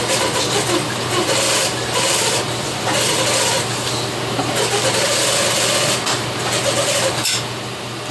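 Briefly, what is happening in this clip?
Thread being pulled through leather while a steering wheel cover is hand-stitched: repeated short rasping pulls and rubbing.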